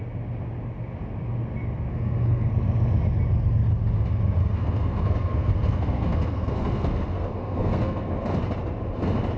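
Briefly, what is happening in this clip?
CSX diesel locomotives growing louder as they come by.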